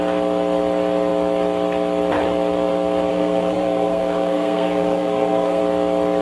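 Steady electrical hum on a recorded telephone line: a low, even buzz with a stack of overtones that does not change.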